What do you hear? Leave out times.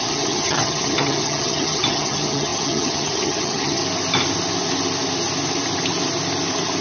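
Potato chunks shallow-frying in hot oil in a non-stick pan, a steady sizzle, with scattered sharp clicks of metal tongs knocking against the pan as the pieces are turned.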